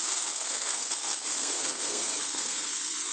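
Heavy hail and rain pouring down onto the street and pavement, a loud, steady hiss.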